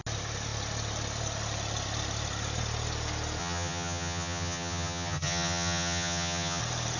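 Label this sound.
car engine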